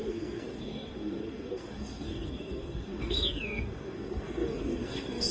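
Domestic pigeons cooing steadily. High chirps slide down in pitch about two and three seconds in, and a short, sharper high chirp about five and a half seconds in is the loudest sound.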